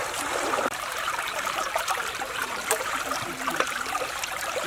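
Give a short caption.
Shallow stream water trickling and gurgling steadily, with a few louder gurgles. Scattered sharp taps of a knife and cleaver on a wooden chopping board come through as red bell pepper is sliced and diced.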